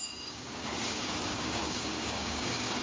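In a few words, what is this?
steam whistle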